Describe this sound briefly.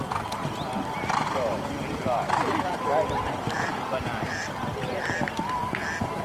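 Hoofbeats of a horse cantering across a sand show-jumping arena, mixed with indistinct voices, with a few sharper knocks.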